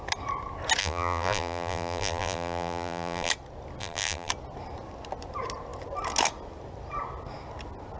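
Distant hunting hounds giving short yelping calls every half second or so, over sharp clicks and knocks of shotgun and gear handling close to the microphone; the two loudest knocks come about three and six seconds in.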